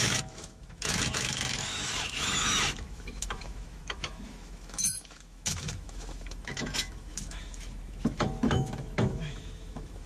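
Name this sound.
impact wrench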